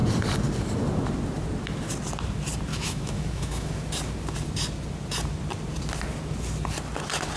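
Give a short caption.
A sheet of origami paper being folded and creased by hand: quiet rustling with many small, sharp crackles as folds are pressed.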